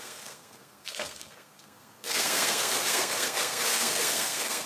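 Gloved hands digging potting mix out of a plastic bag, making the bag and the soil rustle and crunch. It is faint at first, with one small rustle about a second in, and the steady rustling starts a little over two seconds in.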